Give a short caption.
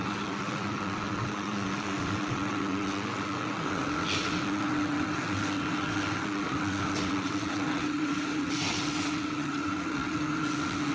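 Steady, loud industrial machinery drone with several constant hum tones, broken by three brief hisses.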